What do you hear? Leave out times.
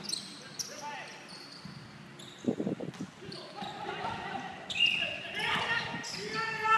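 A basketball bouncing and players' sneakers squeaking on the wooden floor of an echoing indoor sports hall during a game.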